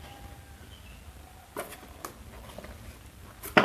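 Cardboard toy box being handled and turned over in the hands, giving a few light taps and knocks, the loudest near the end.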